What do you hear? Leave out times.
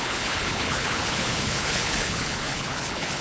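Ocean surf washing onto the shore.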